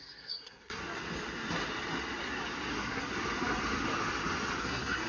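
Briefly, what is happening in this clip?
Vintage New York subway train passing close by on the adjacent track.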